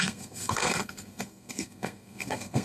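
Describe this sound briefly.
Scattered rustling with a few light clicks and knocks.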